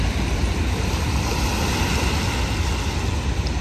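Small sea waves washing over a rocky low-tide reef flat, a steady even hiss, with wind rumbling low on the microphone.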